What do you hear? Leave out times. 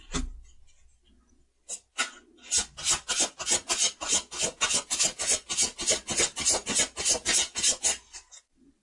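Tarot cards being shuffled by hand.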